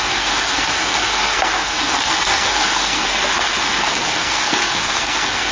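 Small waterfall pouring steadily into a shallow pool, with a few short sharp splashes and knocks as a retriever thrashes about in it with a stick; the loudest comes just under one and a half seconds in.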